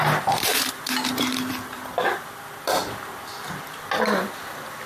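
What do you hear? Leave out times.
Metal tongs clanking irregularly against a steel wok as vegetables are tossed and stirred, over a low steady hiss.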